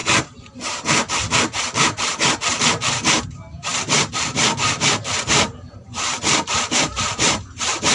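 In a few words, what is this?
hand saw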